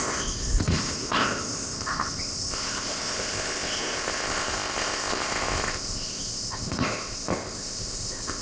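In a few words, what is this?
dart blaster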